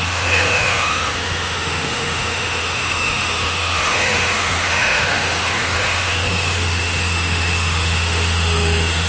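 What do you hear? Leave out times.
Electric motor of a detailing machine running steadily, with a constant low hum and a higher whine.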